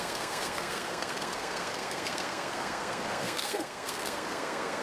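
Steady rushing of a rocky mountain creek, a loud even noise, with a few brief rustles of footsteps in dry leaves.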